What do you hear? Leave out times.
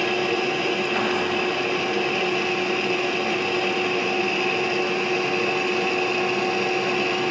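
Large engine lathe running while turning a big steel roll: a steady, loud mechanical drone with several steady whining tones.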